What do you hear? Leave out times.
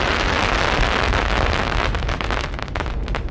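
100 mm gold crackling willow firework shell crackling densely right after its burst.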